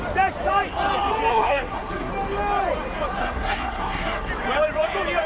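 Several voices shouting and calling across a soccer pitch during open play, overlapping and distant, over a steady low hum of stadium noise.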